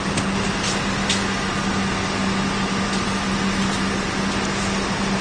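Steady room hum of an air conditioner, with a low drone, and a few light clicks from handling a laptop.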